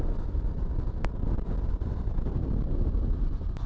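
Motorcycle engine running while riding, with wind rumbling on the helmet-mounted microphone. Two short clicks sound, about a second in and near the end.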